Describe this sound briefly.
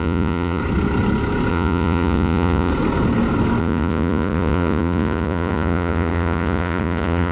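LiuGong 836 wheel loader's diesel engine working under load.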